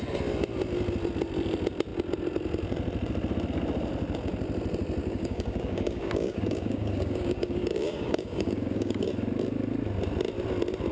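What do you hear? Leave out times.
Yamaha dirt bike engine heard from on the bike itself, running and revving as it rides over rough gravel, its pitch rising and falling with the throttle and gear changes, with rattling and scraping from the bike and ground.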